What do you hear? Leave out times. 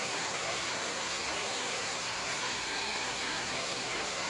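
Steady, even hiss-like noise with no distinct shuttlecock hits, footsteps or voices standing out.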